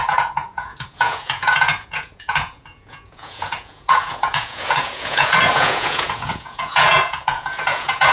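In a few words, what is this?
rolling pin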